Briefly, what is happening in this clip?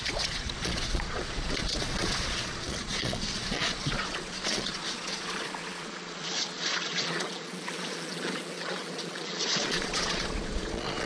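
Water splashing and sharp knocks as a hooked striped bass is drawn alongside a small boat and lifted aboard by hand.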